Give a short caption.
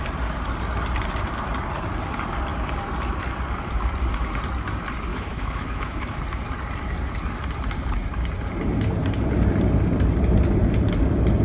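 HO scale model freight cars rolling along the track, a steady rolling noise with light irregular clicks from wheels on the rails.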